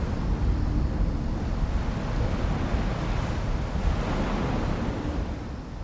淺水灣海濱公園, New Taipei City - the waves and the aircraft
The sound of the waves ahead, aircraft flying through
Rode NT4+Zoom H4n
New Taipei City, Taiwan, 25 June, 11:09